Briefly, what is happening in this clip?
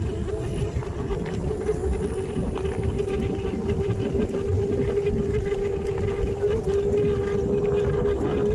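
Electric kick scooter's motor whining at a steady pitch over a dense low rumble from its ride on a rough dirt track.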